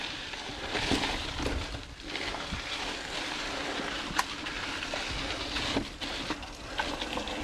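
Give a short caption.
Mountain bike descending rocky dirt singletrack: loud wind rushing over the helmet-camera microphone, with tyres crunching over gravel and the bike rattling and knocking over rocks.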